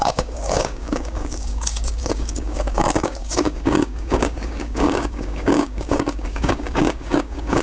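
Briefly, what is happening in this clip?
Chunks of ice being bitten and chewed right at a clip-on microphone: a continuous run of sharp, crackling crunches.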